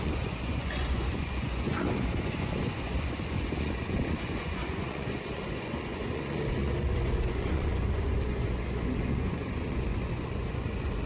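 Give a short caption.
Low, steady rumble of an idling truck engine.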